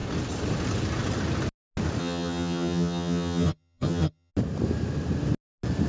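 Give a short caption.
Busy city road traffic: engines running and a dense low rumble of vehicles, broken by several brief total dropouts in the audio.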